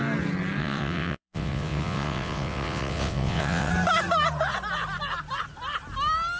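Off-road vehicle engines running hard on a dirt track, then, after a cut, a pickup's engine revving up and down as it labours stuck nose-down in deep mud. From about halfway through, onlookers' voices, shouting and laughter, ride over the engine.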